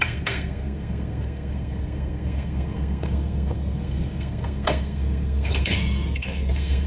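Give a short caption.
School bus engine idling, heard from inside the bus as a steady low hum, with scattered clicks and rattles.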